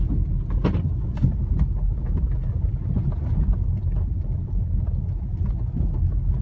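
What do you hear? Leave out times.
Inside the cabin of an almost 20-year-old Honda driving through snow: a steady low engine and road rumble.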